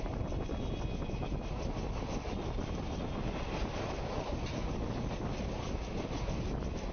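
Passenger train running at speed, heard from inside the coach: a steady rumble with the wheels clicking over rail joints.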